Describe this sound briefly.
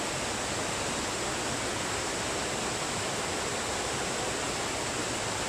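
Waterfall pouring steadily: an unbroken rush of falling and splashing water.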